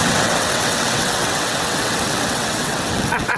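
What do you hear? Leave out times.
A storm wave breaking over the harbour wall: a sudden rush of crashing spray and water that slowly dies away as the sea washes across the flooded quay.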